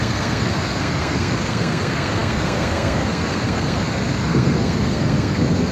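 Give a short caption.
Niagara Falls' falling water: a loud, steady roar of rushing water.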